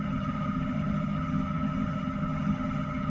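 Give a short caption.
Small boat's motor running at a steady speed: a low, even drone with a steady high whine over it and no change in pitch.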